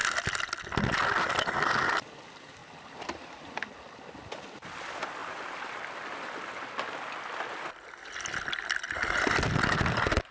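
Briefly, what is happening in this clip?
Water splashing and rushing, loud surges over a steadier churning noise.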